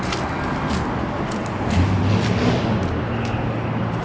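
Low, steady engine hum from a vehicle, growing a little louder about two seconds in, over outdoor noise with scattered light clicks.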